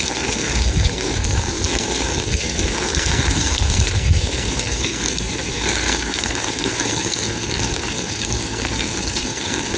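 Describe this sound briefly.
Steady stream of water from a garden hose splashing onto wet soil and a puddle.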